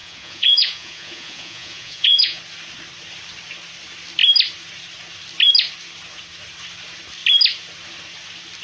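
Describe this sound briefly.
A caged prenjak merah, a small rufous-headed prinia-type songbird, calling over and over.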